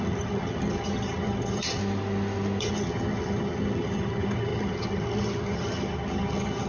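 Room heater humming steadily, with a buzz that pulses regularly several times a second. There is a single sharp click about one and a half seconds in.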